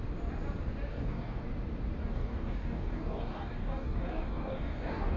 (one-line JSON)
{"title": "Taipei Main Station - the platform", "date": "2013-09-24 15:01:00", "description": "On the platform waiting for the train, Station broadcast messages, Train Arrival and Departure, Sony PCM D50 + Soundman OKM II", "latitude": "25.05", "longitude": "121.52", "altitude": "29", "timezone": "Asia/Taipei"}